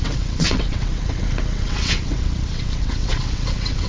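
A sewer inspection camera's push cable being fed into a drain line: a few faint, scattered clicks and scrapes over a steady low hum.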